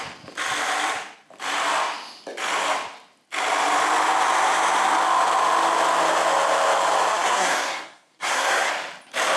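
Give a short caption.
Electric stick blender pureeing butternut squash soup in a pan.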